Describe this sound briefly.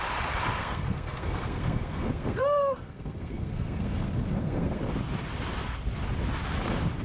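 Wind rushing over the microphone of a camera on a skier going downhill, with the hiss and scrape of skis running over snow.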